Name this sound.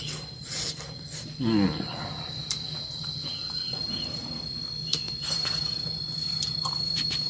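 insect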